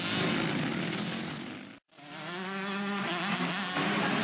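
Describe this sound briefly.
Motocross bike engines running and revving, the pitch climbing and falling with the throttle.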